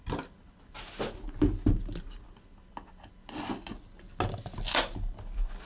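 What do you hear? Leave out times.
A trading-card box and the pack inside being handled and opened by hand: scattered rustling, tearing and handling clicks.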